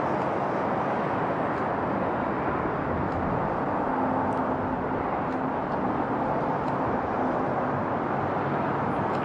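Steady street traffic noise, a continuous even rumble and hiss, with a few faint clicks scattered through it.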